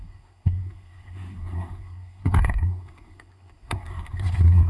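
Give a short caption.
Wind and road noise on a bicycle-mounted GoPro HERO as the bike gets moving.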